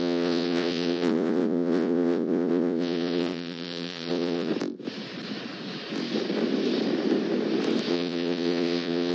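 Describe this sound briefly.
Starship SN8's three Raptor engines firing in powered ascent, a steady low rushing noise.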